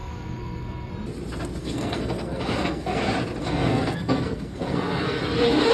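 Steady engine drone inside a boat's passenger cabin, with a thin steady whine. About a second in, it gives way to louder, irregular cabin noise of passengers moving about.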